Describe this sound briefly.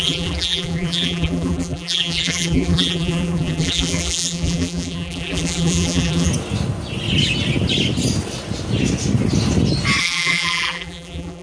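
A flock of hagoromo (helicopter) budgerigars chattering with short chirps and squawks over a lot of wing fluttering and rustling as they jostle at a millet spray.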